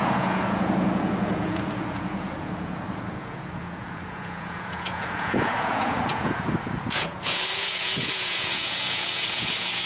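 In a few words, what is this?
power tool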